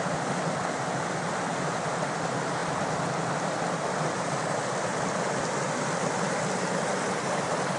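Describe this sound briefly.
Gunnerside Beck, a fast upland stream, rushing steadily over rocks.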